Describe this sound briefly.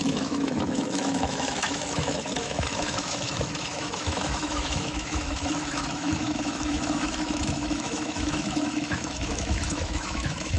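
Water from a hand pump's spout pouring steadily into a bucket as the pump handle is worked.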